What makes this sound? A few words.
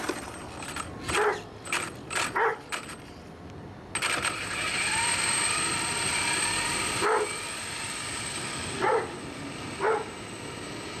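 dog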